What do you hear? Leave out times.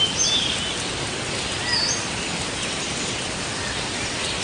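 Outdoor ambience fading in from silence.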